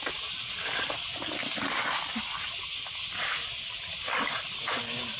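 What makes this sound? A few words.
animal call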